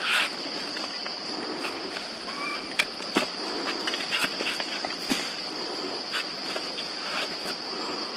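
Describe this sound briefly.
A steady, high-pitched insect drone in the surrounding forest, with scattered light rustles and taps of macaques moving about on leaf-strewn dirt ground.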